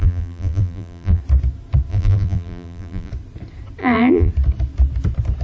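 Typing on a computer keyboard: a run of irregular keystrokes with soft low thuds. About four seconds in, a brief drawn-out vocal sound from the typist is the loudest thing.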